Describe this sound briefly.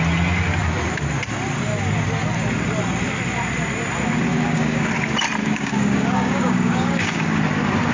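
Indistinct voices of onlookers talking in the background over a steady outdoor hiss of noise, picked up on a phone's microphone.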